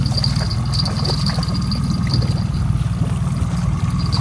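Boat's outboard motor running steadily at trolling speed, with water splashing and trickling as a hooked kokanee salmon is netted at the stern.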